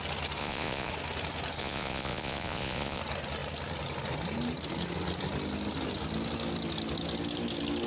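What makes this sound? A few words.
car engine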